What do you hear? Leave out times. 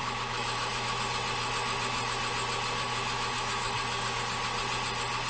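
Metal lathe running steadily under power while turning down a metal billet: a constant motor and gear whine with several fixed tones over an even hiss.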